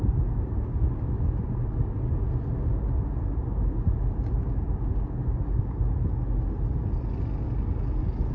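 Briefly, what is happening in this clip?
Steady low rumble of a car being driven, its engine and tyres on the road running evenly with no change in speed.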